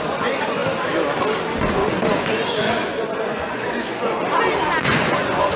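Futsal ball in play on a sports-hall court: two sharp thuds of the ball, about two and five seconds in, the second the loudest, with short high squeaks of shoes on the floor. Spectators' voices chatter throughout in the large hall.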